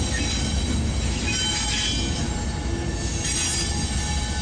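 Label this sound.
freight train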